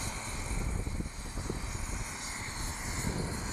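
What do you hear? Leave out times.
Helicopters running on the ground with rotors turning.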